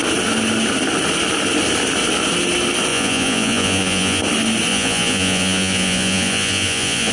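Gas burner hissing steadily under a stainless-steel cezve of Turkish coffee as it heats toward foaming. A few short clicks come near the start and once more about four seconds in.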